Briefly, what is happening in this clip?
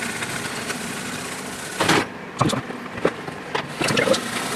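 A maroon 7447-type abrasive pad rubbed by hand in circles over the polyurethane clear coat of a guitar body, level-sanding out the orange peel: a steady scratchy rubbing hiss.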